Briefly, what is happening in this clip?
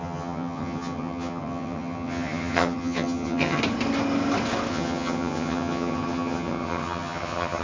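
Oslo tram heard from inside as it comes into a stop: a steady electrical hum from the tram.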